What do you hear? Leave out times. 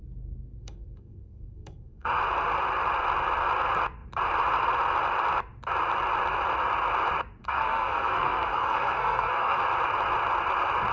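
Racal 25 VHF handheld radio's speaker hissing with FM receiver static, open squelch on channels without a voice.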